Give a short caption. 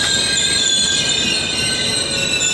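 Train running with its steel wheels squealing against the rails in several high, slightly wavering tones over the low running rumble.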